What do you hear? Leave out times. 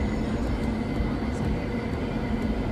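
Steady low background rumble, like room tone, with no distinct event.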